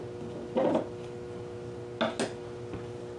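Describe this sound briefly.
A few light taps and clicks of a wooden craft stick against a small plastic cup as cotton string is pushed down into paint.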